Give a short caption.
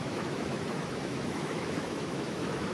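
A fast, shallow river rushing steadily over rocks and riffles.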